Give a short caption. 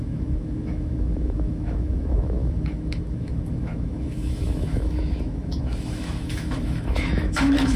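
Surgical scissors snipping the sutures of a neck drainage tube: scattered small clicks and snips over a steady low hum of room equipment.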